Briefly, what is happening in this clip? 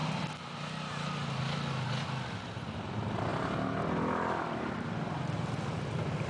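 ATV engine running under load as the quad climbs a steep muddy bank, the throttle rising and falling.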